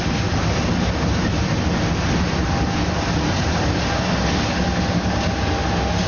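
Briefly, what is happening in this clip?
Diesel-electric locomotive engine running steadily as it moves a rake of passenger coaches during shunting, with wheels clacking over the rails.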